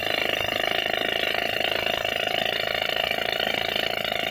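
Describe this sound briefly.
Pneumatic rock drill hammering steadily into hard stone, a continuous rapid chatter of blows and air exhaust as it bores a blast hole.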